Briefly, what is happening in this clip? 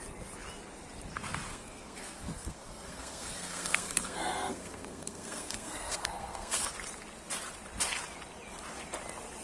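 Shallow, stony river running steadily.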